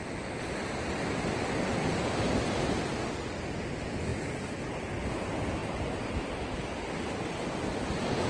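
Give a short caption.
Mediterranean Sea waves breaking and washing up a beach.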